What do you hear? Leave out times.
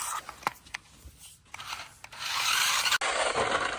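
Scattered clicks, knocks and rattles of plastic and rubber parts being handled on a toy RC army truck: tyres set down and a battery pack fitted into its battery box.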